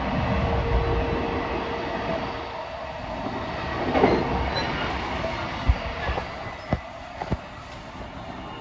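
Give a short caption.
Interior running sound of a JR East E233-5000 series electric train at speed: the rumble of wheels on rail with steady tones from the train's drive.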